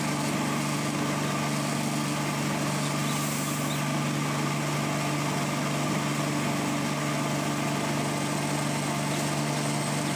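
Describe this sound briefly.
Electric motor driving an Ostad Gold 4 rice-hulling machine, running with a steady, unchanging hum.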